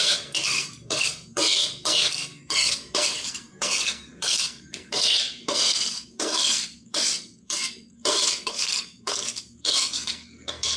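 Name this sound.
spatula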